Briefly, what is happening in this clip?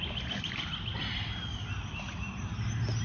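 Kayak paddle and landing net being handled aboard a plastic kayak.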